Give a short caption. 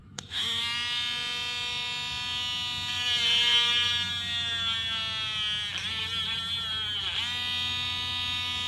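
BEF rotary tool with a small drill bit running at high speed, drilling into a thin metal strip.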